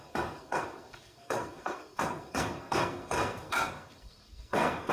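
Hammer striking the hut's wooden frame in a steady run, about three blows a second, each ringing briefly. The blows pause for a moment near four seconds in and come back louder near the end.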